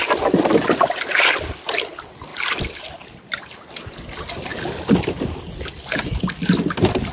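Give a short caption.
Choppy water slapping the hull of a small wooden outrigger boat, with irregular knocks and clatter as a gill net and its floats are hauled aboard and worked by hand.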